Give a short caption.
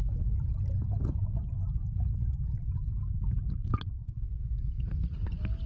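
Small tour boat's motor running with a steady low rumble.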